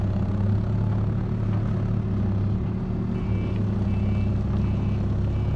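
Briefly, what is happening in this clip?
Diesel engine of a Dieci telehandler running steadily while its boom works.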